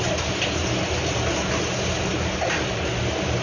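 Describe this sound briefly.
Steady watery hiss from raw chicken being rinsed under a running kitchen tap, mixed with a wide pan of water at a rolling boil.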